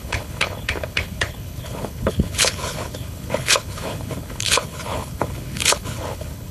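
A cleaver chopping through a bundle of long beans onto a wooden chopping block. It makes a series of sharp chops, quick at first, then louder and about one a second.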